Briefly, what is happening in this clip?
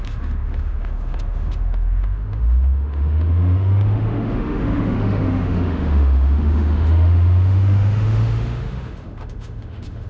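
Street traffic.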